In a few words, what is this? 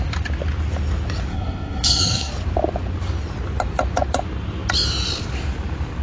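bird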